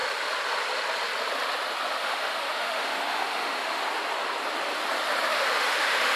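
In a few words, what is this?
water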